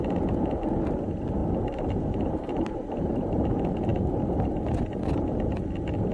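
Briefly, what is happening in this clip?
Folding bicycle riding along a paved trail: a steady rumble of wind and rolling tyres on the bike-mounted microphone, with faint small clicks and rattles.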